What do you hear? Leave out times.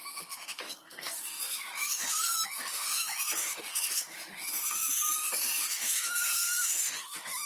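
Pigs squealing in long, loud bouts, with high, wavering cries.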